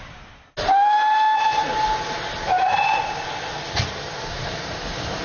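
Steam locomotive whistle: a long blast of about a second and a half, then a shorter second blast. A sharp click follows about four seconds in.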